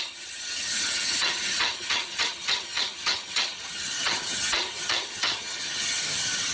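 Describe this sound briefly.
Hammer striking the pins into an aluminium truss's connector joints.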